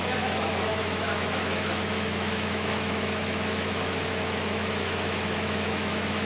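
Car air-conditioning running with the engine idling, heard from inside the cabin: a steady hum with the blower's even rush of air. The freshly recharged system is cooling hard.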